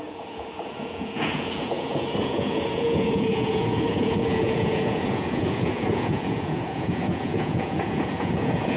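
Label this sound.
train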